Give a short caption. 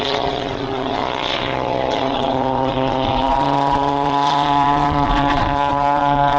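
Aircraft engine noise, loud.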